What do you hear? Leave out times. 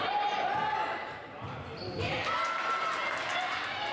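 Basketball game in a gymnasium: the ball bouncing on the hardwood court amid indistinct voices of players and spectators, echoing in the hall.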